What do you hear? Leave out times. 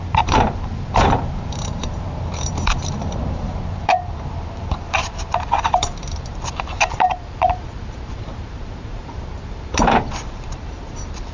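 Socket and ratchet working the crankshaft pulley bolts loose. Irregular sharp metallic clicks and clinks, some ringing briefly.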